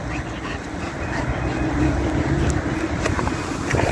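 German Shepherd panting, tired out from play.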